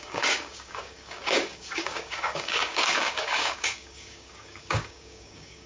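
A cardboard product box being opened by hand: two sharp snaps of the flap or tab, then a stretch of rustling and handling of the packaging, and one more knock near the end.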